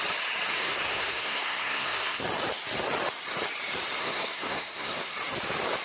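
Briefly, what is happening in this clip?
CNC plasma cutter torch cutting through an old steel radiator panel: a loud, steady hiss with irregular crackling.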